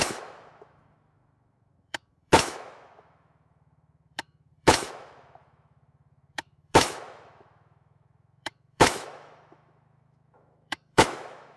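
Six rifle shots about two seconds apart, each with a short echoing tail, from a suppressed 16-inch AR-15 in 300 Blackout firing subsonic 220-grain Sierra MatchKing loads at about 1,000 fps. A faint short click comes just before each shot.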